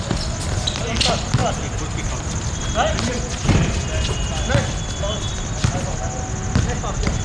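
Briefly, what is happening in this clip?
Basketball bouncing on an outdoor hard court, irregular thuds of dribbling through the play, with players' voices calling out over it.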